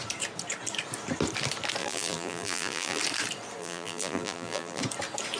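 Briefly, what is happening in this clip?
Close-up crunching and chewing of a crisp snack, irregular crunches and mouth clicks with a few louder bites.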